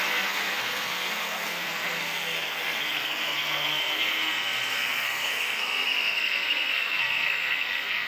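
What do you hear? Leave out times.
TT-scale model coal train with an MTB class 740 locomotive running on sectional track, a steady rolling noise of its small electric motor and metal wheels on the rails. Late on, a thin high whine slowly falls in pitch.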